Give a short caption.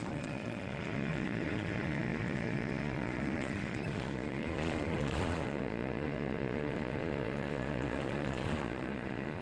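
Mercedes-Benz Citaro Facelift city bus idling while stopped: a steady low diesel hum.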